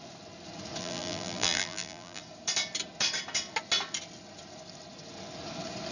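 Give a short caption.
Eggs and shami kebab patties sizzling on a large flat metal griddle, with bursts of rapid clattering as a metal spatula scrapes and taps across the griddle.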